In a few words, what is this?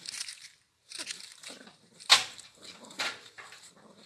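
puppy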